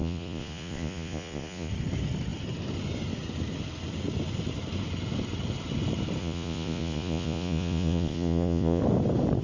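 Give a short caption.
Motorcycle riding along, its engine running under heavy wind rumble on the phone's microphone.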